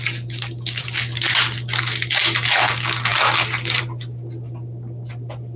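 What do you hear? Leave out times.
Foil wrapper of a 2021 Bowman 1st Edition baseball card pack crinkling and tearing as it is ripped open by hand.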